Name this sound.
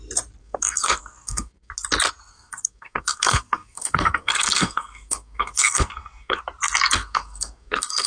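silicone mold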